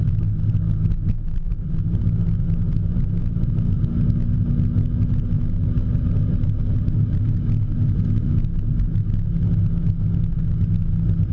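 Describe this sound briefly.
BMW M3 E30's four-cylinder engine running at low revs, heard from inside the cabin while the car rolls slowly.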